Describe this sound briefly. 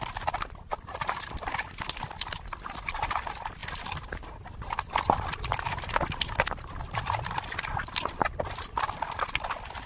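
Close-miked eating sounds: chewing, crunching and wet mouth clicks, dense and continuous.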